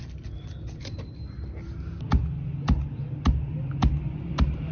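Round stone pestle pounding whole wheat grains in a hollowed stone mortar to crack them: five even knocks about half a second apart, starting a little over two seconds in. Before that come light ticks of grains dropping into the stone hollow.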